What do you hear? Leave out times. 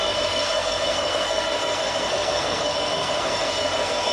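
Norfolk Southern SD70ACU diesel-electric locomotive, with an EMD 710 V16 two-stroke engine, running loud and steady while standing close by. Its engine drones under several steady high whining tones.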